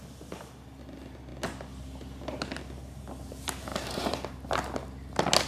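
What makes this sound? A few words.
paper bag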